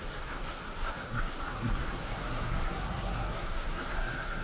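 Motorcycle engine running at low speed on a rough, wet dirt road, with a couple of short knocks from the bike jolting over the bumps about one and one and a half seconds in.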